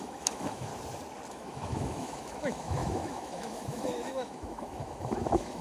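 Water splashing and churning as people wade and thrash through shallow water, with brief distant shouting voices now and then.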